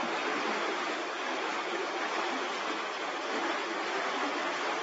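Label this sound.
ambient noise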